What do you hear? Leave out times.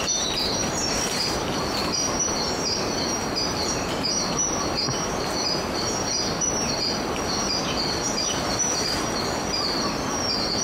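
Rainforest ambience: a steady, high-pitched chorus of insects pulsing rapidly and evenly, with a few faint calls underneath.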